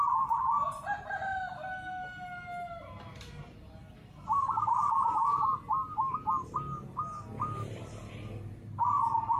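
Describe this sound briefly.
Zebra doves (perkutut) calling back and forth, each phrase a quick run of soft staccato coo notes, repeated many times.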